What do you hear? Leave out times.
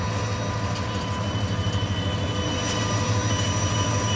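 Bangladesh Railway diesel locomotive passing close underneath at the head of a passenger train.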